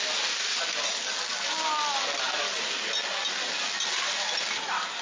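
Food sizzling steadily on a hot iron griddle, broken by several sharp clicks of a metal spatula tapping and scraping on it.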